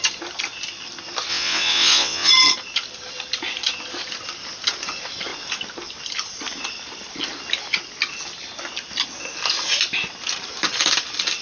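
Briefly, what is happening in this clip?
Eating sounds: chewing and the crunch of crackers, with scattered small clinks of a metal spoon against a bowl.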